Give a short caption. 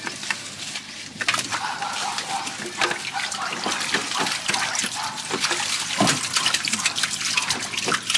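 Water splashing and dripping in a small boat's hull as walking catfish are emptied out of a wire-mesh fish trap.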